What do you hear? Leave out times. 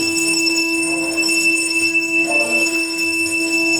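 Long held droning notes: one low note sustained for most of the time, with higher notes coming and going above it, over a constant high-pitched whine.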